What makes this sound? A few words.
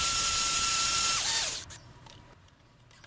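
electric drill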